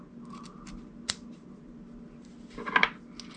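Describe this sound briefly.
Small parts handled by hand: light clicks and taps of a screw and a small 3D-printed gear being fitted together, with a few short rubbing sounds.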